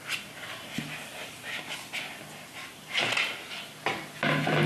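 Risen yeast dough being pressed and patted flat by hand on a flour-dusted board: soft rubbing and thudding strokes, a few short ones at first and a louder spell near the end.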